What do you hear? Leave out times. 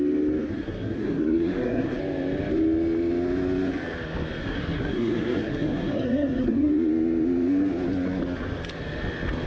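Dirt bike engine on a trail ride, revving up in rising surges and easing off again and again as the throttle is opened and closed, over a steady low rumble.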